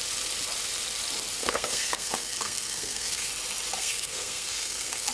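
Beef rump steak sizzling in olive oil in a hot non-stick frying pan, a steady high hiss: the sizzle that shows the pan is hot enough to sear the meat properly. A few light clicks come about one to two seconds in.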